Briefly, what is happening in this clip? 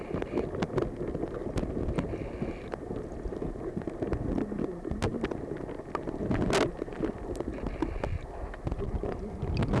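Muffled rumble of flowing stream water heard through an underwater camera's housing, with scattered sharp clicks and knocks.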